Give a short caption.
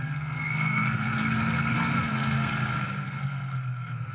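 Caterham 420R's 2.0-litre four-cylinder engine driven hard on a race track, revs climbing and falling repeatedly through gear changes and braking, with wind rushing past the open car.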